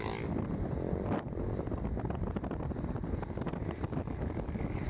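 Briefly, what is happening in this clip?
Wind rushing and buffeting over the microphone of a moving motorcycle, with the motorcycle's engine running steadily underneath.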